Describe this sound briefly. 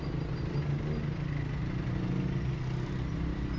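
Street traffic: jeepney, tricycle and car engines running close by, a steady low engine hum.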